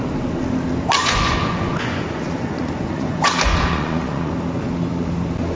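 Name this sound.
badminton racket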